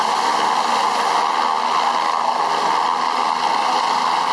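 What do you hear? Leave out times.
A turbine air-ambulance helicopter runs steadily with its rotor turning.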